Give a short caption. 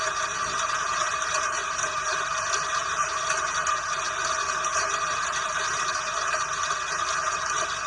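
Rain falling steadily, an even hiss with no thunder.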